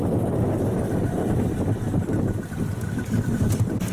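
Boat motor running steadily, a low rumble with wind buffeting the microphone.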